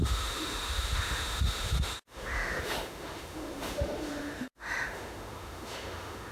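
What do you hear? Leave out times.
Outdoor ambience over a few short clips.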